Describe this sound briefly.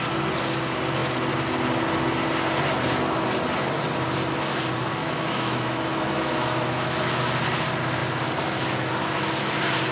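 Rebuilt EMD SD70ACu helper locomotives pushing a loaded coal train upgrade with their diesel engines at full throttle, a steady heavy drone that grows louder as they approach, over the rumble of the loaded coal hoppers rolling past.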